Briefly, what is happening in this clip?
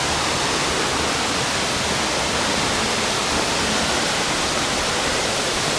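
Tall waterfall's steady rush of falling water.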